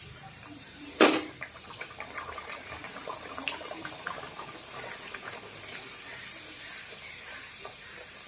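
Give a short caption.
A puri frying in hot oil in a kadai.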